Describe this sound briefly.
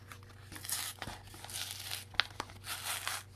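Foil Pokémon booster pack wrappers being torn open and crinkled by hand, in irregular rustling bursts with a few sharp crackles.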